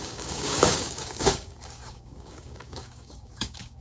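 Clear plastic garment bag crinkling and tearing as it is pulled open and a jacket slid out, loudest in the first second and a half, then fading to soft rustles with one short tick near the end.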